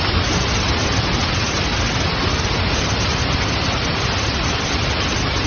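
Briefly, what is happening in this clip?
Steady even hiss.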